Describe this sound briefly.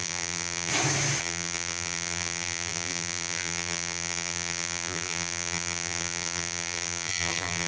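Sliced onions sizzling steadily in hot oil in a steel kadhai, with scattered light clicks and pops.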